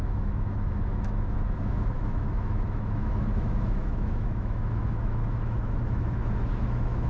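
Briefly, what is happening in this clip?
Car engine and road rumble while driving.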